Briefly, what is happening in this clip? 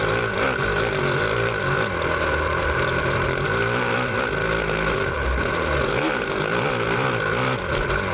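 2017 Honda CRF450R's 450 cc single-cylinder four-stroke engine revving hard and falling back over and over as the bike is ridden around a motocross track, the pitch rising and falling without a break.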